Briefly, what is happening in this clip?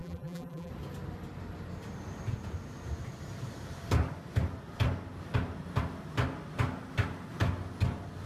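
Hitachi Zaxis 350LC excavator running steadily.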